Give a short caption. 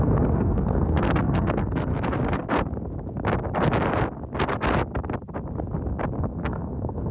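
Strong wind buffeting the microphone, a dense low rumble that surges and eases in gusts, with many sharp pops as the gusts hit.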